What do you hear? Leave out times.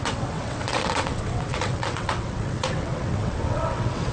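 Small metal starter-motor parts clicking and clinking as they are worked with pliers, handled and set down.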